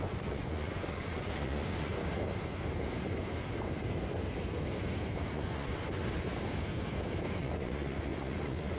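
Steady rumble of a 4x4 driving on beach sand, with wind buffeting the microphone.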